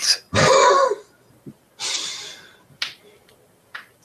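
A man's brief laugh, then a breathy exhale into the microphone and two faint clicks.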